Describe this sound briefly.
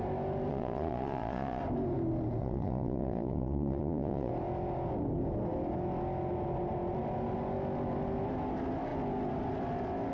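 IMCA stock car's V8 engine, heard from inside the cockpit.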